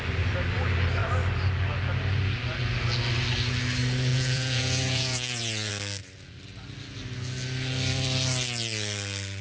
Silverstone Circuit, Towcester, UK - british motorcycle grand prix 2013 ...
moto3 fp3 2013...
30 August 2013